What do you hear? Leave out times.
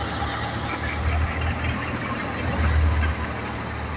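A tractor-powered wheat thresher running steadily: the tractor engine's low, unevenly pulsing hum under a constant noisy rush from the working threshing machine.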